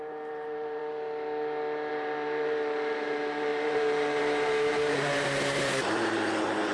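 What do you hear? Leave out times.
Kawasaki Z1's air-cooled 903 cc inline-four running through a PAMS four-into-one collector exhaust, passing by at a steady throttle.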